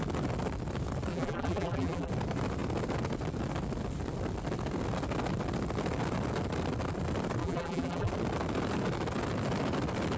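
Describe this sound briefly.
Helicopter engine and rotor noise heard from inside the cabin in flight: a loud, steady drone mixed with wind rush.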